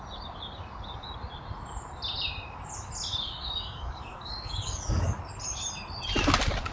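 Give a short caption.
Small garden birds chirping busily and without a break.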